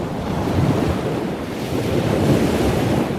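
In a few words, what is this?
waves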